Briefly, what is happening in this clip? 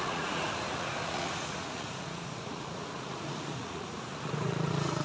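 Road traffic passing by.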